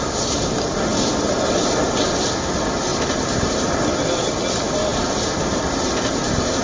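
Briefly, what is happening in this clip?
Field sound beside an active lava flow and erupting volcano.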